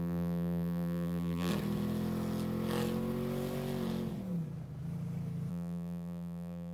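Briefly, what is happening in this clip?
Supercharged 1995 Chevrolet Impala SS's 5.7-litre V8 heard from inside the cabin while driving. It starts at a steady low drone.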